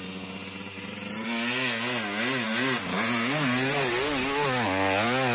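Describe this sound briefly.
Dirt bike engine revving hard on a steep dirt hill climb.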